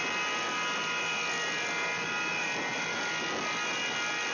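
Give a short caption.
A crowd of motorcycles running at speed, heard from a motorcycle riding among them, with a dense rush of engine and wind noise. Several steady high-pitched tones sound on and off over it.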